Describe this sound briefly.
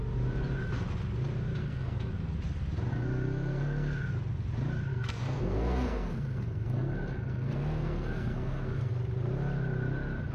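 Side-by-side UTV engine running under load, its pitch rising and falling as the throttle is worked up and down.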